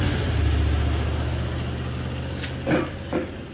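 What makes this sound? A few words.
vehicle engine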